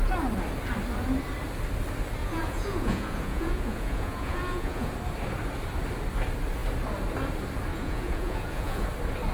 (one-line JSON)
{"title": "Nanjing Fuxing Station, Taipei City - Walking into the MRT station", "date": "2014-05-02 12:35:00", "description": "Walking on the road, Traffic Sound, Walking into the MRT station", "latitude": "25.05", "longitude": "121.54", "altitude": "24", "timezone": "Asia/Taipei"}